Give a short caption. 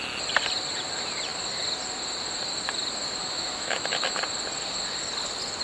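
Steady high trilling of insects throughout.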